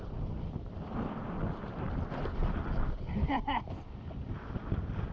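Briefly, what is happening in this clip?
Wind rushing over the camera microphone as a downhill mountain bike descends a rough dirt trail, with the tyres rumbling over the ground and scattered knocks and rattles from the bike over bumps.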